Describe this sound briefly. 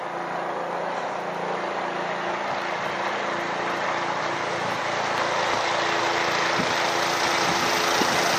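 Four-bladed air ambulance helicopter approaching overhead and coming in to land.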